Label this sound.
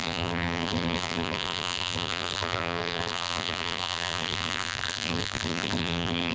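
snack packet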